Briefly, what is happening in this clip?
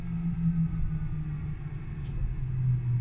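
Solaris Urbino 12 Hydrogen fuel-cell electric bus driving, with a low rumble throughout.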